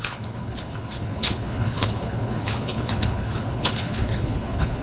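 Close-miked chewing of a raw jalapeño pepper: faint, irregular crunches and wet mouth clicks, the sharpest one near the end.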